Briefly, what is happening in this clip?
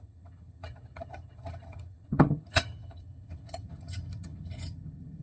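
Small clicks and fine scraping of a screwdriver backing out the two screws that hold a Jefferson Golden Hour clock's dial ring to its base.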